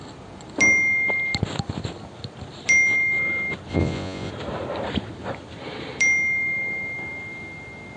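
Mobile phone message notification chime: a single bright ding struck three times, roughly two to three seconds apart, each ringing out and fading, the last one longer. The chimes signal incoming OTP text messages. A soft thump and rustling come about three and a half seconds in.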